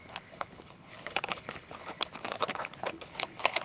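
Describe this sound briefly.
Plastic pencil box being shaken and tapped, its contents rattling.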